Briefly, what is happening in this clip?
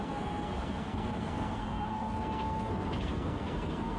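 Odakyu 1000 series electric train heard from inside the car as it picks up speed.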